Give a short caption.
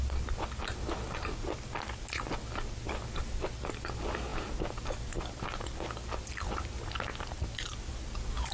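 Close-miked chewing and biting of a crumbly cookie pie, with many small sharp crunches and crackles coming in quick succession.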